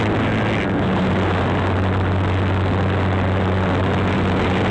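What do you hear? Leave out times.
Electric motor and propeller of a GWS Slow Stick model plane running steadily in flight, heard from on board as a loud hum under a heavy hiss, its pitch shifting slightly up and down a few times with the throttle.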